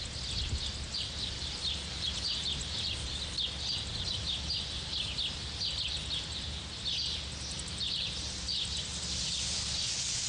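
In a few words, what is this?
chirping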